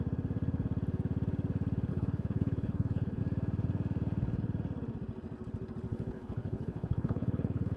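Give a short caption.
Small motorcycle engine running as the bike rides along a dirt track, its note dipping briefly several times and picking up again.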